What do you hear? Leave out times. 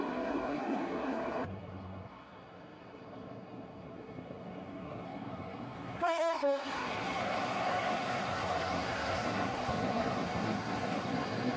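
A BR Class 33 'Crompton' diesel locomotive's Sulzer eight-cylinder engine running as it moves slowly past.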